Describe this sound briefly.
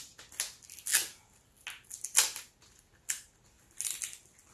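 Plastic transfer tape and its paper vinyl backing being peeled apart and handled: a long run of short, irregular crinkles and crackles.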